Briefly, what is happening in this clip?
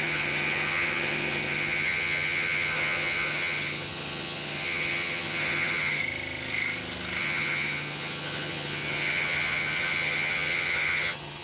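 Pégas 21-inch precision scroll saw running, its reciprocating blade cutting through plywood.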